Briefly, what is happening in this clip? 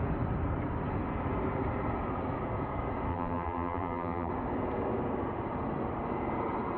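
Jet engines of a Boeing 777-200ER airliner at climb power, heard from the ground as a steady, deep rumble of engine noise while the jet climbs away after takeoff.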